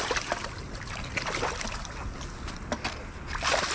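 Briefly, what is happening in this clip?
Shallow water lapping and sloshing over shoreline rocks, with wind buffeting the microphone and many short, irregular clicks and knocks throughout.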